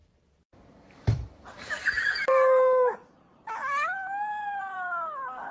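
Husky puppy howling: a knock about a second in, then a short loud cry held on one pitch, then a longer howl that rises and falls.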